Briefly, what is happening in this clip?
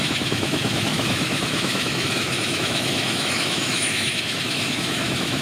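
Kamov Ka-32 coaxial-rotor helicopter running on the ground, its twin turboshaft engines and two rotors going steadily.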